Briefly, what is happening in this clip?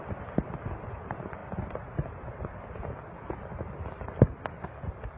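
Volcán de Fuego erupting: a continuous low rumble with many irregular sharp cracks and pops.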